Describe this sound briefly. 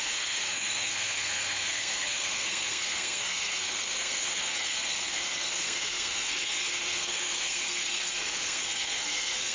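Band sawmill running, its blade sawing through a teak log with a steady mechanical hiss and hum.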